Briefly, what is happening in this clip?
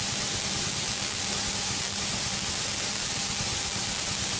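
Steady hiss and static of a cockpit radio and intercom audio feed, with a faint steady hum underneath.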